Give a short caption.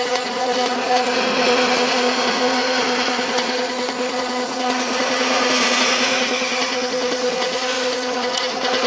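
Small electric motor driving the geared spool of a homemade PET filament winder, running steadily with an even hum over a rougher mechanical whirr.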